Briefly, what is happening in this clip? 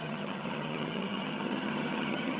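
Renault 5 Maxi Turbo's turbocharged four-cylinder idling.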